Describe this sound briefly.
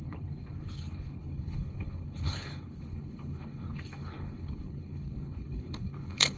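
Sounds of a fishing kayak on the water: a steady low rumble.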